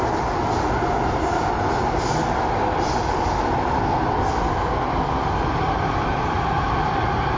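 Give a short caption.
Inside a C751B metro train car as it pulls away and speeds up.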